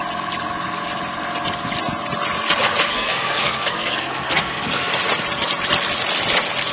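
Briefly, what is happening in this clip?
Boat's motor running steadily with a constant whine, while water splashes and slaps repeatedly as a dogfish thrashes at the surface beside the hull.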